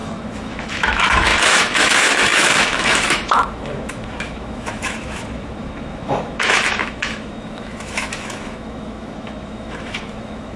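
Plastic noodle packaging crinkling in two short bouts while dried glass noodles are handled, with a single sharp click about three and a half seconds in and light ticks in between.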